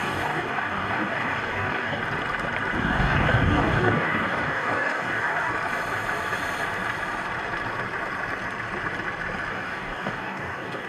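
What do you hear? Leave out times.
Scuba diver's regulator breathing heard underwater.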